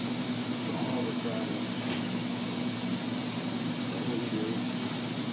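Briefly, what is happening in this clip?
Northwood NW 58 CNC router running: a steady hiss over a low hum.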